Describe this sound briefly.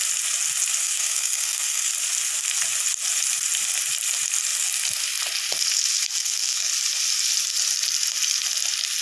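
Masala paste sizzling in oil in a steel kadai, a steady frying hiss; the masala is fully fried and the oil is separating out.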